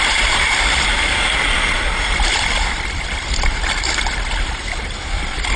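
Sea water rushing and splashing in the churn left by a whale surfacing beside a kayak, with wind rumbling on the microphone.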